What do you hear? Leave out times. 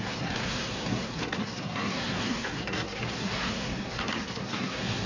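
Concrete mixer running with wet concrete churning in the drum: a steady gritty rushing with frequent sharp clicks of stone, over a faint steady low motor hum.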